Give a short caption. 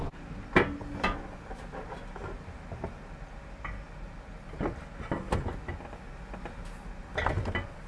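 Scattered knocks and clanks from a MetalTech Goblin aftermarket bumper being handled and set against the truck's front end for a one-person test fit.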